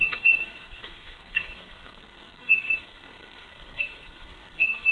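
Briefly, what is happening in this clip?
Bighorn sheep ram drinking from a water pan.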